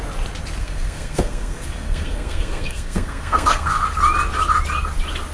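Small birds chirping and calling, busiest in the second half, over a steady low rumble, with a single click about a second in.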